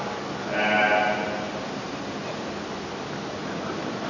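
A single drawn-out voice sound about a second in, over a steady background hiss of the hall.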